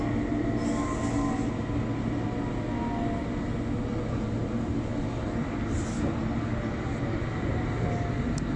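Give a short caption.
London Underground District Line train running between stations, heard from inside the carriage: a steady rumble of wheels on the track with a faint whine that drifts slowly down in pitch.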